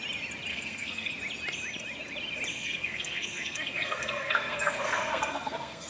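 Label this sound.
turkey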